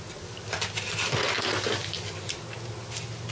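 Box cutter slicing through the packing tape and cardboard along the side of a shipping box: a short run of scratchy scrapes and clicks starting about half a second in, loudest around the middle.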